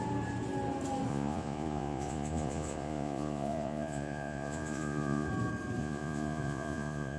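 E129-series electric multiple unit heard from on board while running, over steady rail and running noise. Several motor and inverter tones fall slowly in pitch as the train loses speed. A steady high tone joins about four seconds in.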